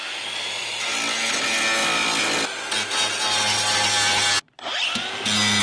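Cordless angle grinder with a grinding disc spinning up with a rising whine and grinding steel, cleaning the metal for welding. It cuts off suddenly about four and a half seconds in, then spins up again a moment later.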